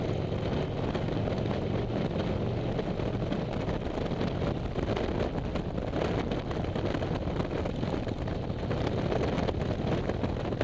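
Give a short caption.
Motorcycle riding at steady cruising speed: a steady engine drone with wind rushing past the windshield and microphone.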